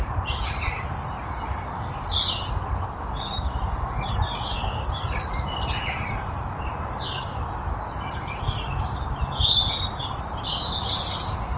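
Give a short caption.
Small garden birds chirping and twittering, many short calls overlapping, over a steady background hiss and hum.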